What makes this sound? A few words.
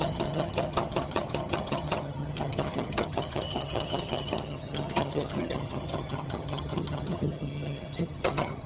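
machine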